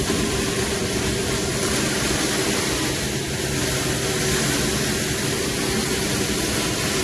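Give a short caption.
A vertical band saw cuts sheet metal with a steady, noisy hiss over the hum of its motor.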